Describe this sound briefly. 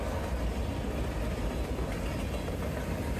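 Freight cars of a Norfolk Southern train rolling past close by: a steady, loud rumble of steel wheels on rail.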